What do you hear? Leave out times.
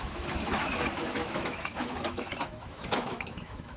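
The 24-horsepower single-cylinder diesel engine of a công nông three-wheeled tipper truck chugging steadily while bricks slide off its raised dump bed and clatter onto the pile.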